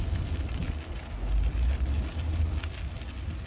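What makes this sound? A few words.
wind noise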